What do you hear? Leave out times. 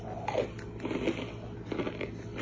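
Biting and crunching a frozen sweet tea water chunk coated in cornstarch.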